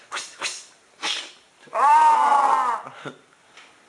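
A few short, sharp breathy sounds, then about two seconds in a loud drawn-out wailing cry from a person's voice, lasting about a second and rising then falling in pitch.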